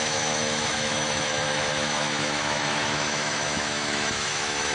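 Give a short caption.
Beechcraft King Air C90A's twin Pratt & Whitney PT6A turboprops at taxi power: a steady high turbine whine over a propeller drone whose pitch drifts as the aircraft rolls past.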